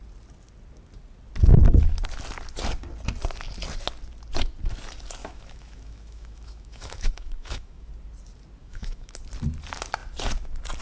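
Hands kneading, stretching and pressing a large batch of slime mixed with makeup, glitter and clay: sticky crackling and squelching, with the loudest squelch about one and a half seconds in and further bursts of crackles later on.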